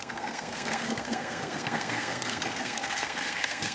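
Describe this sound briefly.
S-gauge model train running, heard close up from a camcorder riding on the flat car: the Flyonel Docksider locomotive's electric motor with a steady hum and the wheels rolling on the track.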